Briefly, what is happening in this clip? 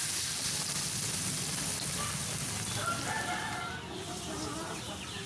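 Battered shrimp-topped bread deep-frying in hot soybean oil in a wok.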